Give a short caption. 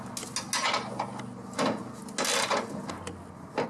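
Metal hand tools clicking and clinking irregularly against steel nuts and bolts, with short clusters of clicks, as a front suspension control arm's fasteners are tightened by hand.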